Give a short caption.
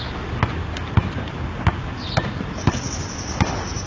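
A football being juggled with the feet.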